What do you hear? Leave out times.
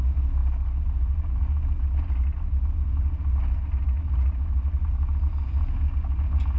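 Mazda MX-5 driving at a steady pace: constant low engine and road rumble, with a few faint knocks.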